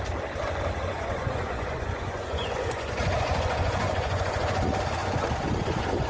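Engine and road noise from a vehicle driving slowly, a steady low rumble, with a faint steady whine that comes in about halfway through.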